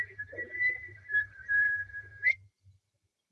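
Whistling: one long, slightly wavering high note over a low hum, cut off by a sharp click about two and a half seconds in.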